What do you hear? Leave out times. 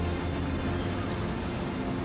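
Busy city street ambience, with traffic running steadily.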